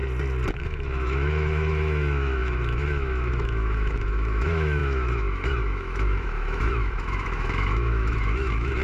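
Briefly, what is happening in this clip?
Motocross bike engine heard from an on-board camera, its pitch climbing and dropping over and over with throttle and gear changes.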